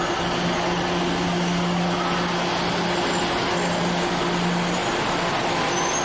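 NJ Transit bilevel commuter coaches rolling past along the platform: a loud, steady rumble of wheels on rail. A low steady hum runs under it and drops out about four and a half seconds in.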